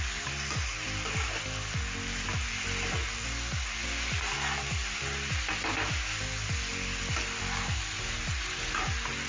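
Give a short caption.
Potato and cauliflower masala sizzling in a hot nonstick kadai while a flat spatula stirs and turns it, scraping against the pan.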